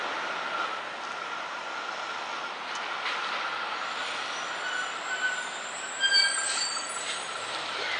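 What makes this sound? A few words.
street traffic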